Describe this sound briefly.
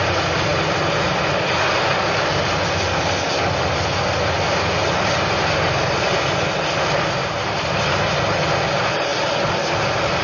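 Bandit Beast 3680 horizontal grinder running under load as it grinds tree stumps, a loud, steady diesel drone mixed with the rough noise of wood being shredded. The excavator feeding it works alongside.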